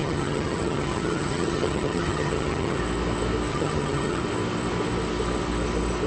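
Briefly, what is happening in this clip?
A steady mechanical hum with a hiss over it.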